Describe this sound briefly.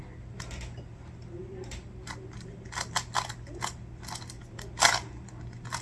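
Magnetic Rubik's cube being turned fast by hand: irregular runs of short plastic clicks and clacks as the layers twist and snap into place, with brief pauses between bursts.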